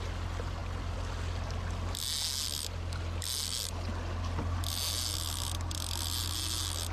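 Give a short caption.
Small outboard motor running steadily, a low hum.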